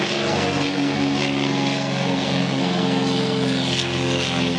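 A steady engine drone: several held tones that shift slightly in pitch now and then, over an even hiss.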